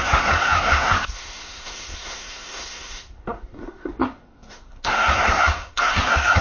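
Electric starter cranking a Honda CBR1000RR inline-four engine, which turns over in a fast even rhythm with a starter whine but does not fire. Cranking stops a little under one and a half seconds in, a soft hiss trails off into quiet with a few faint clicks, and cranking starts again near the end with one brief break.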